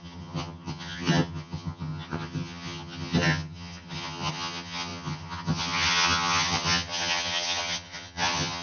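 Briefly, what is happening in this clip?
Packing tape on a cardboard box being slit and torn open with a pointed tool, heard as scattered scrapes, rips and knocks on the cardboard.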